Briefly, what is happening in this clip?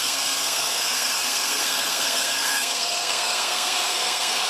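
Table saw running steadily at full speed while ripping a strip off a walnut board.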